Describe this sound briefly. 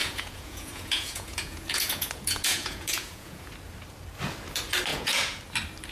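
Shock-corded aluminum poles and leg fittings of a Helinox Cot One frame clicking and clattering as they are handled, a string of irregular sharp clicks and light knocks. The loudest knock.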